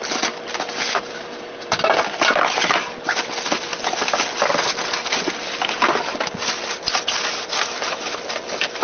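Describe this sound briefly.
Printer being unboxed by hand: cardboard box and packing material rustling, with many small clicks, knocks and rattles as the printer is lifted out, plus a faint steady hum underneath.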